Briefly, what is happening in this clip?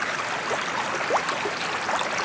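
Water from a sheet waterfall pouring steadily into a koi pond, a constant splashing rush with small spatters throughout.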